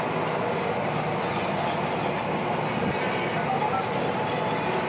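Massey Ferguson 7626 tractor running steadily under load, heard from inside its cab, as it pulls a disc harrow through a hayfield.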